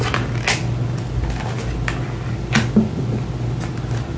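Tarot cards being handled, drawn from the deck and laid on the table: a few faint, sharp card clicks, about a second, two seconds and nearly three seconds in.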